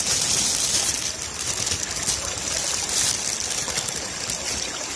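Plastic bag holding live wader fish crinkling and rustling close to the microphone: a steady hiss with many small clicks.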